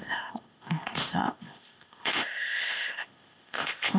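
Small hard clicks, then about a second of rattling as loose rhinestones are jiggled in a plastic tray.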